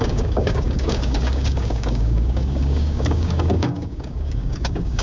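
Kia Sportage's engine running hard off-road, heard from inside the cabin, with a steady low drone under constant rattling and sharp knocks from the body and suspension on the rough dirt track. The engine note drops briefly about four seconds in.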